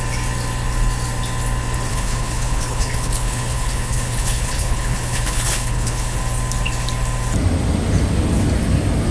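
Steady low electrical hum with faint, small wet clicks as a baby tegu licks and eats food from fingers. The hum stops and the background changes about seven and a half seconds in.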